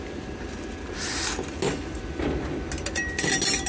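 Silicon wafer clinking against a quartz wafer boat as it is set into its slot: a sharp click just before two seconds in and a cluster of light clinks near the end, over a steady low hum.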